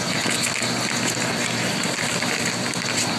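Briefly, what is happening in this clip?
Small puppies scuffling and tumbling in a fleece bed.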